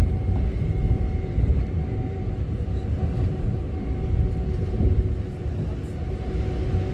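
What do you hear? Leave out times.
Lille metro VAL rubber-tyred automated train running, heard from inside the car: a steady rumble of the tyres on the concrete track with a steady humming tone over it.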